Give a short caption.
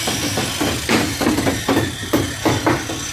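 Carpentry on a timber roof frame.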